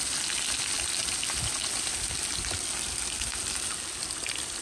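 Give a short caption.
Beef steaks and garlic sizzling in oil on a hot grill pan, a steady crackling hiss thick with small spattering pops.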